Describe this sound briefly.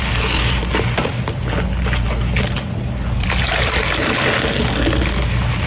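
Soapy horse sponges being squeezed over a basin of sudsy water.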